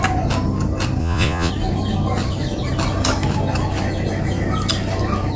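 Close-up eating sounds: crisp crunches and clicks of raw cucumber and leafy greens being bitten and chewed, a few sharp ones spaced a second or two apart. A faint steady low hum runs underneath.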